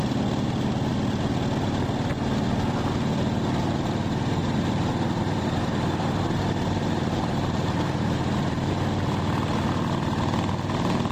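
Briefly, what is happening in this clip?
Steady low rumble of road, tyre and engine noise heard inside a moving car's cabin.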